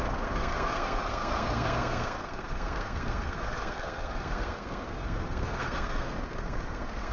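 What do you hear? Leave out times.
Motorcycle engine running at low speed while the bike rides over a rough dirt track, with heavy wind rumble on the microphone and a couple of sharp knocks.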